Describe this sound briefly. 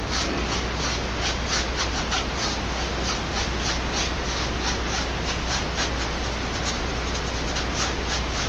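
Nylon flat brush scrubbing acrylic paint across canvas in rapid short back-and-forth strokes, a faint scratchy rubbing.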